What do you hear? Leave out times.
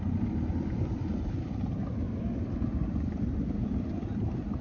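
Outboard motor running in gear, its propeller churning shallow water as the boat pushes off the ramp after bottoming out.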